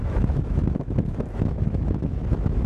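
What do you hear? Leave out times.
Wind buffeting the microphone inside a moving vehicle.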